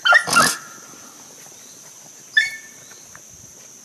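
Rabbit hounds giving tongue on a rabbit's trail: two short choppy barks right at the start, then a single yelp about two and a half seconds in.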